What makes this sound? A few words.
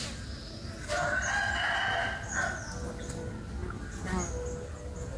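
animal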